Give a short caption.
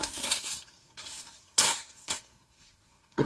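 Thin printed wrapping paper crinkling and rustling as it is unfolded from around a pair of shoes in a cardboard shoebox.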